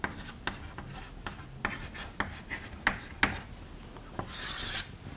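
Chalk writing on a chalkboard: a faint run of short strokes, then one longer stroke near the end, drawing a line under the written heading.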